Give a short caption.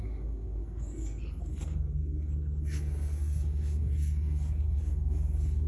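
Domestic cat purring while being stroked.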